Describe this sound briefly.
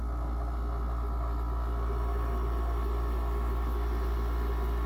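Compressor of a Goldstar 5,050 BTU window air conditioner running with the fan switched off.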